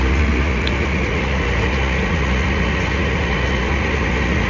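Tractor engine running at a steady working speed, a low even drone heard inside the cab while pulling a planter.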